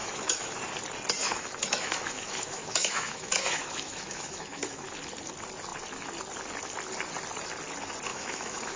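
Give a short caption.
Bottle gourd pieces simmering in their own released water in a metal kadai, a steady bubbling hiss as the water cooks down.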